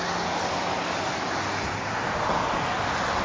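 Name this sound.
jet airliner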